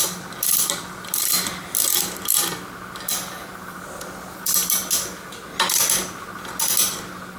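Socket ratchet clicking in short bursts as it is swung back and forth to tighten the nut that holds a bicycle's front caliper brake to the fork, with a pause of about a second halfway through.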